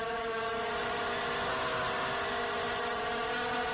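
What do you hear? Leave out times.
ZMR mini quadcopter's brushless motors and propellers whining as heard from its onboard camera, the pitch drifting with throttle during acro flight.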